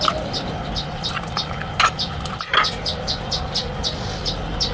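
Batter being spooned into a metal baking frame, with two light knocks about one and a half and two and a half seconds in, over a faint, rapid run of short high chirps.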